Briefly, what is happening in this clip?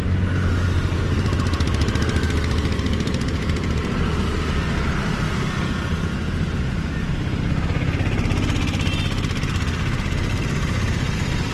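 Steady city-road traffic: vehicles passing one after another, engines and tyres rumbling, the noise swelling and easing as each goes by.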